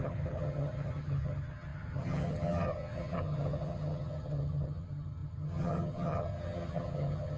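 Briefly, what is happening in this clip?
2011 Ford F-150's 5.0 L Coyote V8, exhausting through a single 3-inch system with the resonator kept and a Flowmaster Outlaw muffler, idling steadily.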